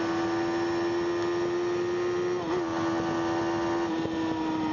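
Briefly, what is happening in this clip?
Sport motorcycle's engine heard from onboard at track speed.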